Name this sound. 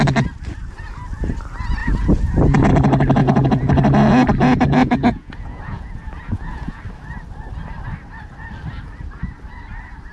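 goose call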